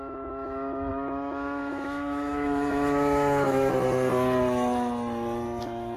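Engine of a radio-controlled aerobatic model plane making a fly-by: a steady, pitched drone that grows louder to a peak about halfway through, then drops in pitch and fades as the plane passes and flies away.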